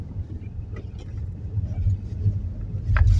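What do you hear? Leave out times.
Car running, heard from inside the cabin: a steady low engine and road rumble with scattered sharp clicks and ticks.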